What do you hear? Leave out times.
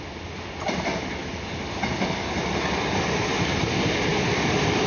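Line Mitre CSR electric multiple-unit commuter train approaching and running past close by, its wheels rumbling on the rails.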